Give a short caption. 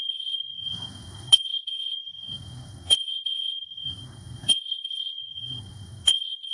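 MATelec wireless battery-only smoke alarms sounding their network test.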